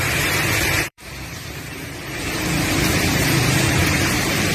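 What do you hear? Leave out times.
Steady outdoor street ambience with road traffic noise and a low rumble.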